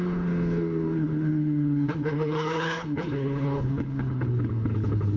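Yamaha XJ6's 600 cc inline-four engine through a 4-into-1 aftermarket exhaust, running in gear. Its note sinks gradually and drops lower still in the last seconds as the bike slows.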